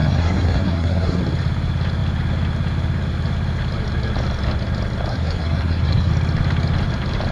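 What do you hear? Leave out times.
Cruiser motorcycle engine running under way, heard from the rider's seat. Its note swells and eases several times as the throttle is opened and rolled off.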